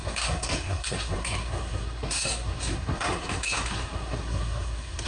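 A run of sharp clinks and taps of a utensil and container against a cooking pot as a creamy sauce is poured in and stirred, over a steady low hum.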